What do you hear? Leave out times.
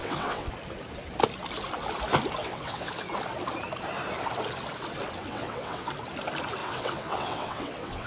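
Shallow river water sloshing and splashing in irregular surges as a person wades through it, over the steady flow of the stream.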